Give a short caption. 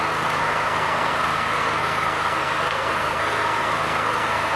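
Multipro GG-3900 petrol generator being started: a few short knocks.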